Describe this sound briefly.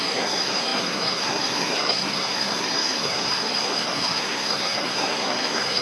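Steady rush of a rocky forest stream running into a pool, with a thin steady high whine over it.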